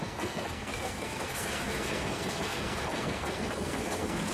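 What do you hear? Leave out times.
Steel-wheeled passenger coaches of a steam excursion train rolling past close by, with a steady rumble and the clickety-clack of wheels over the rails.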